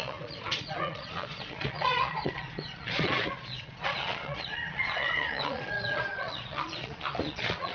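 Chickens clucking in a yard, with a rooster crowing partway through.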